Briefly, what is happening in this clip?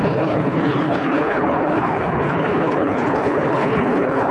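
Jet noise from a Sukhoi Su-30 fighter's twin turbofan engines.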